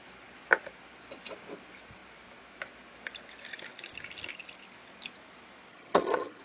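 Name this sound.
pouring water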